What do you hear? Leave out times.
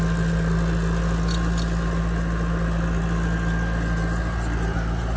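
Diesel engine of a heavy earthmoving machine running continuously.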